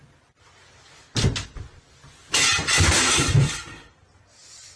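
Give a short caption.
A person falling into a bathtub.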